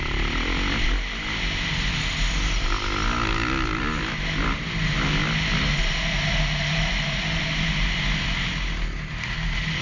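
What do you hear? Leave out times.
Dirt bike engine revving up and down with the throttle as the bike is ridden hard around a motocross track, the pitch rising and falling through the gears.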